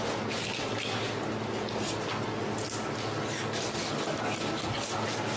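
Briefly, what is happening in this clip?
Kitchen knife scraping and cutting a whole sturgeon on a plastic cutting board, with many small clicks and scrapes of the blade.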